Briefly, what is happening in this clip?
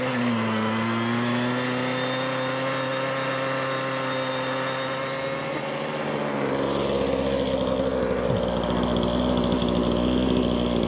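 Ryobi two-stroke strimmer engine running, revved up and dropped back several times.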